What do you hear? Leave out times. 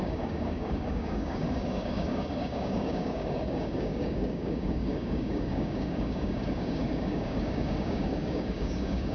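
Freight train cars rolling past at speed: a loud, steady rumble of steel wheels on rail with clickety-clack over the joints.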